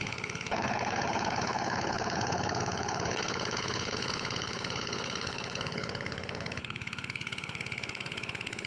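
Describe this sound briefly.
Engine of a Motor Sich MB-9E walk-behind tractor running steadily under load as it pulls a spike harrow across tilled soil. Its level and tone jump abruptly several times.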